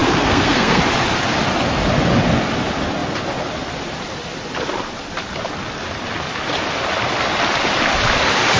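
Small surf breaking and washing up the beach around a grounded sailboat's hull, a steady rush that swells, eases off in the middle and builds again near the end, with wind on the microphone.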